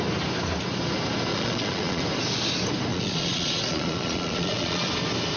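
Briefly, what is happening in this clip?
Sawmill head rig running.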